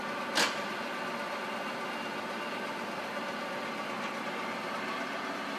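Rosa vertical milling machine's power table feed running steadily, a constant mechanical hum as the table traverses on its feed, with one sharp click about half a second in.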